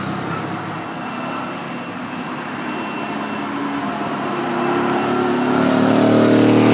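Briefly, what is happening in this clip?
Mercedes-AMG GT4 race cars' 4.0-litre twin-turbo V8 engines passing at speed.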